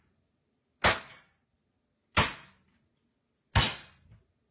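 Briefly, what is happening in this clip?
Cast iron frying pan brought down flat onto raw chicken breasts on a cutting mat, pounding them thin.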